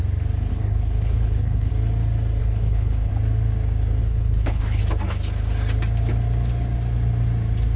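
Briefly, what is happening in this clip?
Vehicle engine running low and steady with a deep rumble, heard from inside the cab while driving slowly over a rough, leaf-covered woodland trail.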